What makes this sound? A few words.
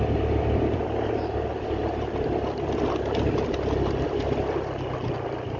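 motorbike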